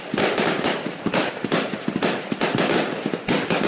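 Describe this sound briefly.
Fireworks finale barrage.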